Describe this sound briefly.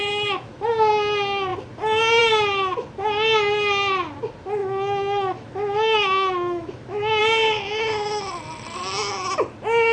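A 7-week-old baby boy crying.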